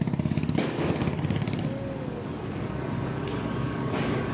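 Motorcycle engine running with a rapid, even putter that fades away about two seconds in, leaving steady street traffic noise.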